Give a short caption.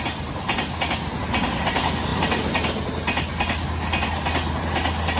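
The 12260 Bikaner–Sealdah Duronto Express sounds its multi-tone horn in two blasts.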